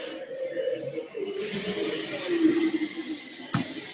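Indistinct background sound of a large hall: a low murmur with a faint steady hiss that gets stronger about one and a half seconds in, and one sharp click near the end.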